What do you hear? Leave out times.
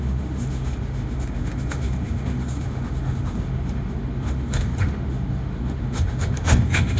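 Kitchen knife cutting into a whole fish on a cutting board.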